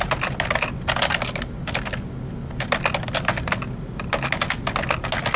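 Typing on a computer keyboard: quick runs of key clicks, broken by two short pauses.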